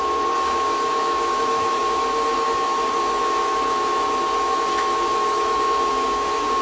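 AntMiner S9 ASIC miners' cooling fans running, a steady whir with a constant high whine. A single sharp click near the end.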